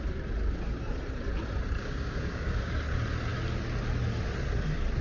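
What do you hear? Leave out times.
Outdoor city ambience.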